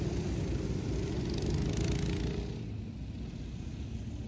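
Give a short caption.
A pack of box stock go-karts with single-cylinder Predator 212 engines racing past on a dirt track, their engines drawn out in a loud, steady drone that swells as the pack nears.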